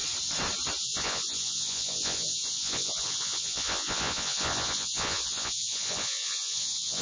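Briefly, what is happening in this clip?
A loud, steady high hiss with irregular soft knocks and rustles beneath it.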